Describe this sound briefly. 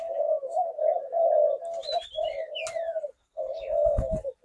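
Spotted doves cooing almost without pause, several birds overlapping in a rapid pulsing run that breaks off briefly a few times. Thin, falling high chirps run over it, and there are a few sharp knocks.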